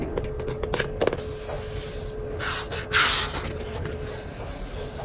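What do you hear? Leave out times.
Paper sticker-book pages being handled and turned: soft rustles and light taps.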